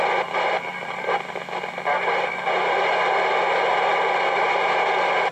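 Static hiss from a Kenwood TM-V71 mobile transceiver's speaker on the SO-50 satellite downlink, with no station coming through. The hiss dips briefly several times early on and cuts out for an instant near the end.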